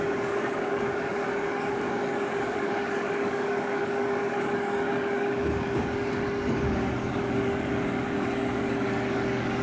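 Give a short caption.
Aljon 580 car logger's engine and hydraulics running steadily with a constant whine, while its grapple crane clanks and crunches against scrap metal and a car body.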